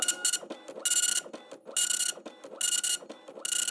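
Dot-matrix printer printing a line of text, its print head buzzing across the paper in repeated short passes about once a second with brief pauses between.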